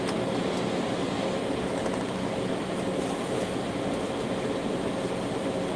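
Cabin noise inside a taxiing Embraer 190 over the wing: the twin General Electric CF34 turbofan engines running steadily at taxi power with a steady low hum, heard through the fuselage.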